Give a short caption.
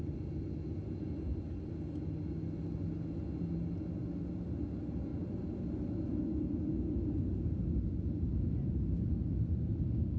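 Cabin noise of a Boeing 737 on its takeoff roll.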